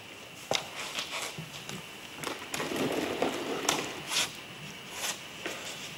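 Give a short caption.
Scattered light knocks and clicks, about a dozen, from objects being handled at a worktable and a swivel chair.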